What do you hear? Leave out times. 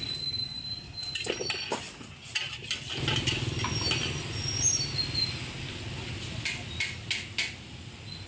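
Metal clanks and scrapes of wok cooking over a charcoal stove, with short high metallic squeals, over a steady low rumble of motorbikes and traffic on the street.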